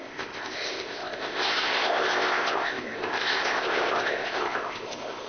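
Plastic casino chips clattering as a pile of chips is gathered and sorted by hand, in two busy rattling bursts about one and a half and three and a half seconds in.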